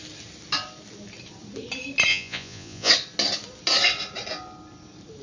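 Metal spatula scraping and clanking against a wok as stir-fried cassava leaves are turned, with the burner switched off so there is hardly any sizzle. A handful of separate scrapes and knocks with short pauses between.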